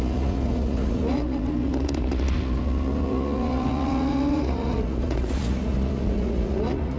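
Sports car engine running hard under acceleration, its pitch stepping up about one and a half seconds in and climbing slowly, then dropping sharply at a gear change about four and a half seconds in, with another brief rise and fall a couple of seconds later.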